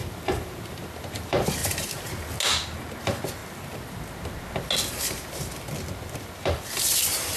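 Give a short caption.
Screwdriver backing out a screw under the bottom edge of an Audi A4 (B6/B7) plastic door panel.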